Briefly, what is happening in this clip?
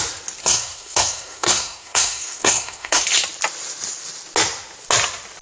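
Carbon V steel Cold Steel Trailmaster knife chopping into the trunk of a dead quaking aspen.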